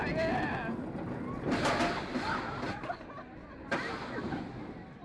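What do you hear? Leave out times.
Riders shouting and cheering over wind rushing past the microphone on an inverted roller coaster.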